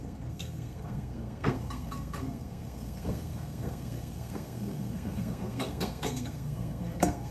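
A handful of sharp metallic clinks as metal tongs handle food between a stainless steel bowl and the wire grill of a charcoal brazier, the loudest near the end, over steady kitchen background noise.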